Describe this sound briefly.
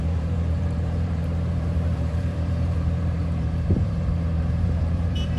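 Amphicar's small four-cylinder engine running steadily as it motors through the water, a low even drone.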